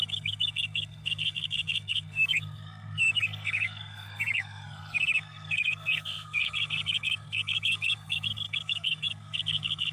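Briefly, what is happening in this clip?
Birds chirping in quick, regularly repeated bursts over the low, steady drone of a tractor engine.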